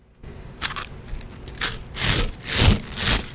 Plastic slinky bounced in hand back and forth in an audio-technica mic
fx, bugs, transition, flapping, wings